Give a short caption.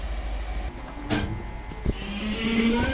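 A British Rail Class 350 Desiro electric multiple unit pulls away, its traction motors giving a steady whine that slowly fades.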